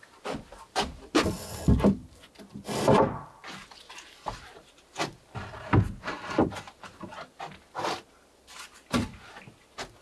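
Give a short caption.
Irregular knocks and scraping on wood from hands-on work at a wooden cabin.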